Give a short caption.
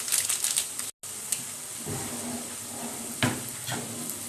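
Chow mein noodles sizzling faintly in a frying pan, with scattered clinks and taps of bottles and utensils as sauce and spices are added over the pan.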